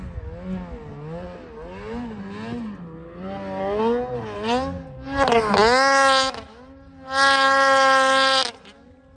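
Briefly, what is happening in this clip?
Snowmobile engine revving up and down through deep powder, its pitch wavering constantly.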